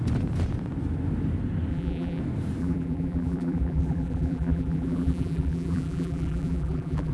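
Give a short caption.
Car driving, heard from inside the cabin: a steady low rumble of engine and tyres on the road, with a few brief knocks.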